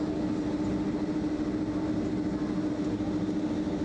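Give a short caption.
Boeing 767 cabin noise heard from a window seat behind the wing as the airliner rolls along the runway: the jet engines and airflow make a loud, steady rush with a steady hum running through it.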